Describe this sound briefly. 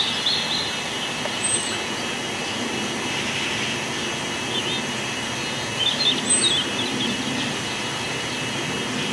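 Steady low outdoor background rumble, with a few short, high chirps of small birds scattered through.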